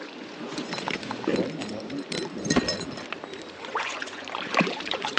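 Creek water splashing and sloshing as a landing net is dipped and swished in the water to release a trout, with irregular short splashes and drips from about half a second in until near the end.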